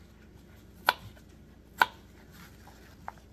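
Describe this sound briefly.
Knife slicing a poblano chili: irregular light taps of the blade.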